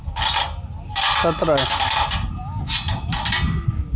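Ratchet spanner clicking in a few quick bursts, one for each stroke, as it tightens a bolt at the base of a steel mounting-structure post.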